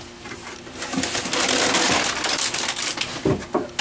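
Foil packaging bag around a new laser-printer drum unit crinkling and crackling as it is lifted out of its cardboard box and handled, starting about a second in.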